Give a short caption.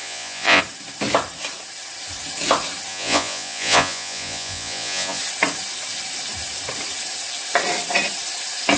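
Beef brisket searing in oil in a heavy pot: a sizzle that grows steadily louder as the pan heats. A few sharp knocks sound over it.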